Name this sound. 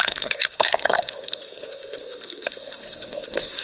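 water splash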